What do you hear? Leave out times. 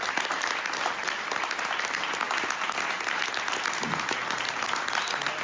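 Audience applauding steadily, a dense crackle of many hands clapping.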